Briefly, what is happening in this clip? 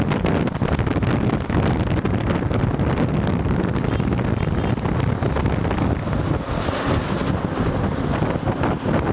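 Wind buffeting the microphone on a motorcycle riding at highway speed, mixed with the bike's road and engine noise into a steady loud rush.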